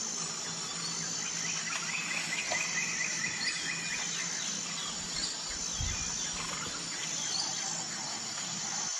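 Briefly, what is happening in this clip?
Insects and birds: a steady high-pitched insect chirring.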